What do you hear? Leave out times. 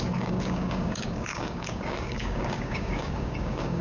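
Chewing and biting food, with many short crisp crunches of grilled pork and raw vegetables.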